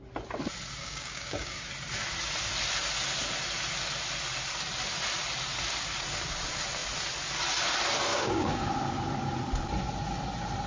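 Bracken fern stems (gosari) sizzling in a hot stainless frying pan as they are stirred. The hiss starts about half a second in and flares up loudly for a moment around seven and a half seconds in. A faint steady tone runs under the sizzle near the end.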